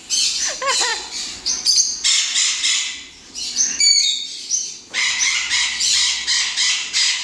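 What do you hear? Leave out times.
Parrots calling: repeated harsh screeches, with short whistles and chirps between them, some sliding down in pitch.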